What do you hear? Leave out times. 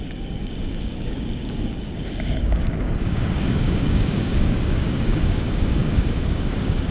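Wind rushing over the camera microphone of a tandem paraglider in flight.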